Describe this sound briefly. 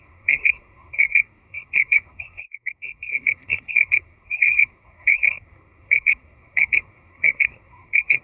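Female quail calling: short, quick call notes repeated in rapid runs. It is a recorded call played on a loop.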